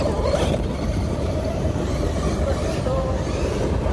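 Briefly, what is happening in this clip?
Radio-controlled 2WD monster truck driving hard on dirt and grass: its drive motor and gears whine, rising and falling with the throttle, while the big tyres scrabble and throw dirt.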